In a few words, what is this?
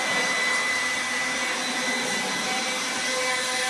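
quadcopter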